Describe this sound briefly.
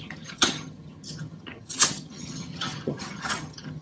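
Snow crab legs being cracked open and eaten close to the microphone: several sharp cracks and snaps of shell, with softer chewing and handling sounds between them.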